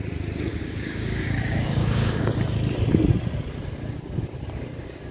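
A motor vehicle passing by: its engine hum grows louder over the first two to three seconds, then fades away.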